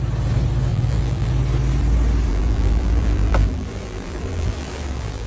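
Motorboat underway at speed: engine running with a heavy low rumble under wind and water rush, the rumble easing about three and a half seconds in.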